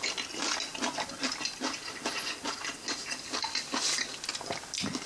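Someone chewing a mouthful of sauerkraut in barbecue sauce: a quiet, irregular run of soft, wet crunching clicks.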